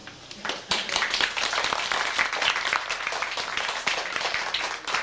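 A small audience of children and adults applauding, starting about a second in and going on steadily.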